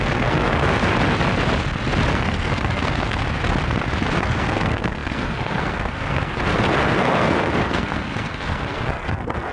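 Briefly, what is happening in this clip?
Wind buffeting the microphone of a camera on a moving motorcycle, a loud rushing noise that swells and dips, with the motorcycle's running noise underneath.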